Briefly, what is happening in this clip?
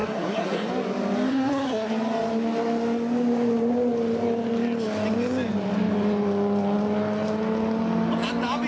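Several autocross cars racing on a dirt track, their engines rising and falling in pitch as they accelerate and shift, several engines heard at once.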